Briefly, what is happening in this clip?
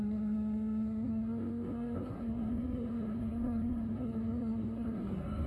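Motorcycle engine running hard at high revs, heard from the bike itself at track speed, its pitch drifting slowly up and down through the corners over a steady rushing noise.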